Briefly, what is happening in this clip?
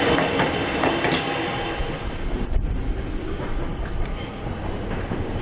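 Metro Trains Melbourne electric suburban train running past, its wheels clattering over the track.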